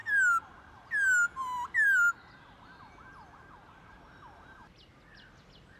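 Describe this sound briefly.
Black-throated laughingthrush singing: runs of loud, clear whistled notes that slide downward, in bursts.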